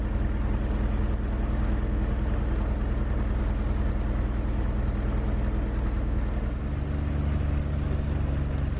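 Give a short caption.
Cirrus SR20's six-cylinder Continental IO-360 engine and propeller running at low power, heard inside the cabin.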